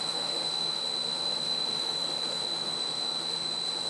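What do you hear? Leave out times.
Monolayer blown film extrusion line running: a steady industrial drone with a constant high-pitched whine.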